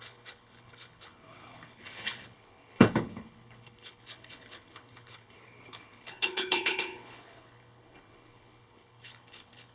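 Short, quick strokes of a Gillette Mach 3 three-blade cartridge razor scraping through stubble, several a second. A sharp knock comes about three seconds in, and a brief ringing clatter comes around the middle.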